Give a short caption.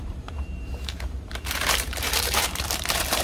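Thin clear plastic bag crinkling as hands handle it.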